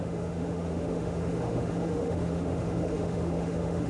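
Steady mechanical hum of fish-room equipment: a low, even drone with a steady low tone and no rhythm or change.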